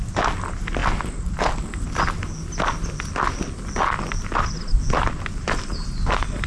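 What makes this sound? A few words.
footsteps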